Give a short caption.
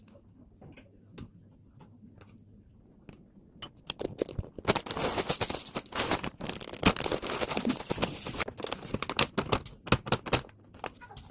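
Plastic food packaging crinkling and tearing in two long spells, with many sharp clicks and crackles.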